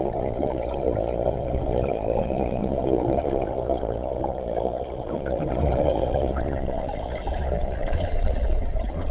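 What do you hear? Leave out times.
Underwater sound heard through a camera housing: a steady muffled rush of water.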